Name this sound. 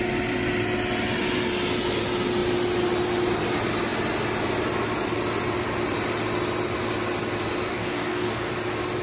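motor grader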